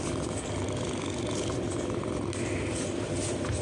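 Ginger tabby kitten purring steadily and faintly while being stroked, with a sharp click about two and a half seconds in.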